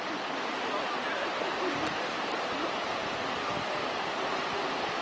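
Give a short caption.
Flash-flood water rushing down a rocky gorge: a steady, even rush of churning water.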